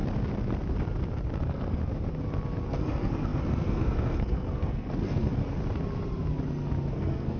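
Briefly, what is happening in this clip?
Cobra-style race car engine heard from the open cockpit at racing speed.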